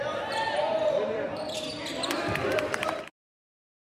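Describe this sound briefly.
Live basketball game sound in a gym: a basketball bouncing on the hardwood court, sneakers squeaking, and indistinct shouts from players and spectators. The clip is made of several short cuts, so the sound shifts abruptly a few times.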